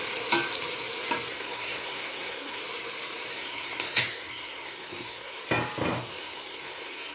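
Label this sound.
frying food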